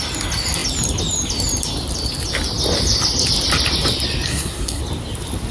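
Forest birds singing faintly: a quick series of short, high notes, each falling in pitch, in the first couple of seconds, then a higher held note, over a steady low background noise. A few faint clicks come from a spoon in a cast-iron Dutch oven.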